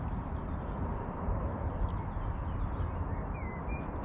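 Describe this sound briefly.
Steady low rushing outdoor noise of wind and water at the lakeside.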